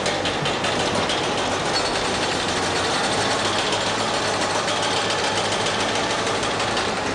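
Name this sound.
hydraulic breaker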